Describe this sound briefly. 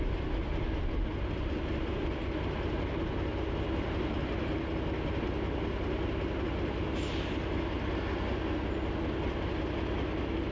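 Diesel locomotive engine running steadily, a constant low drone.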